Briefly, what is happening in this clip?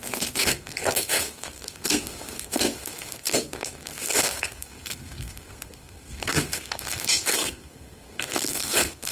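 Glossy slime studded with small beads being squished, pressed and stretched by hand, giving irregular sticky crackles, clicks and pops.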